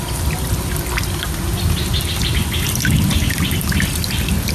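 Water sloshing and splashing around a person wading in a stream and working a wooden pole and her hands through the water, with scattered drips and small splashes that come thicker from about two seconds in.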